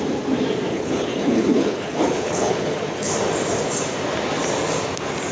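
Mumbai suburban local electric train running along the platform close by: a steady rumble of wheels and carriages. A thin, high wheel squeal comes in about one and a half seconds in.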